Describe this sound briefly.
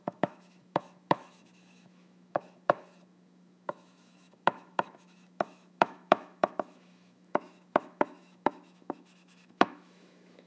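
A stylus tapping and clicking against an iPad's glass screen while writing by hand.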